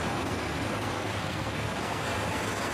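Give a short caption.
Outdoor wind and water noise.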